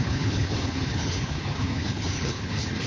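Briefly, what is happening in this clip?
Amtrak passenger train's stainless-steel coaches rolling past: a steady rumble of wheels on the rails that slowly fades.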